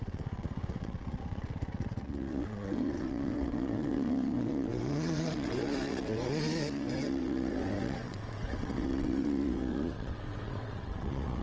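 KTM 300 two-stroke dirt bike engine revving up and down under hard throttle on a rough trail, easing off briefly about eight and ten seconds in. A burst of hiss runs for a couple of seconds about five seconds in.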